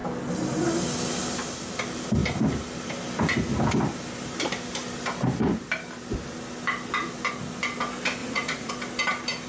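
Chopped pineapple tipped into hot sugar syrup in a pot, hissing for about a second and a half as it hits. Then a spoon stirring and scraping it in, with a run of quick clicks and knocks against the pot.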